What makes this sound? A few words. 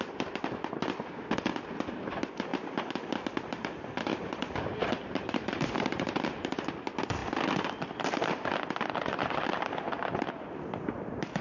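fireworks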